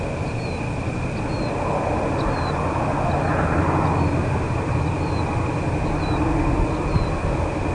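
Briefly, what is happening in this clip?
Outdoor ambience: a steady high-pitched hum.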